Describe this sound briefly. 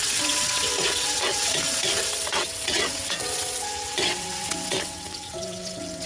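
Sliced red onions sizzling in hot oil in a large steel wok.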